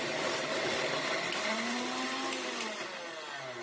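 Electric mixer-grinder with a juicer filter jar running, blending peeled orange segments with a little water into juice. The motor's pitch slides down shortly before it stops at the very end.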